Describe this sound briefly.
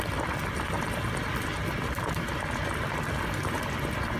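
Pot of pasta water at a rolling boil.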